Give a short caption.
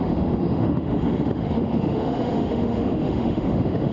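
A Suzuki GSX-R1000's inline-four engine at track speed, heard through heavy wind rush on an onboard microphone. The engine note rises and falls with throttle and gear changes.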